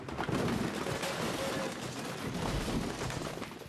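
A loud, sustained clatter and crashing, with many sharp knocks, as things are knocked over and smashed.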